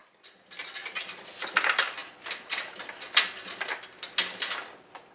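Scratching and small irregular clicks as the defrost sensor's wire is pulled up between the aluminium evaporator coils and fins of a refrigerator/freezer. The sound starts just under a second in and dies away near the end.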